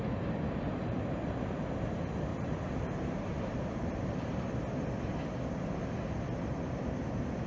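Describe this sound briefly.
Distant freight train rolling across a steel railroad trestle: a steady, even rumble of the cars passing, with no horn.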